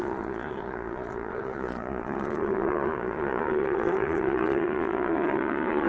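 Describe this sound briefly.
Jet engines of a formation of three twin-tailed jet fighters flying past: a steady drone with a held mid-pitched tone, growing louder as the jets approach.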